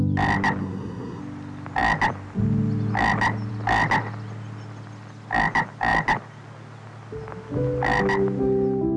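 A frog croaking: about seven short calls, each a quick double note, spaced one to two seconds apart.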